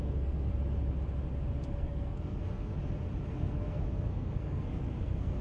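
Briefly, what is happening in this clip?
Car driving at highway speed on a snowy road, heard as a steady low rumble of road and engine noise with a faint steady hum above it.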